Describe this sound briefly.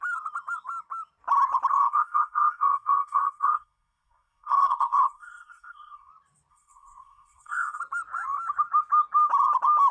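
Zebra dove (perkutut) singing.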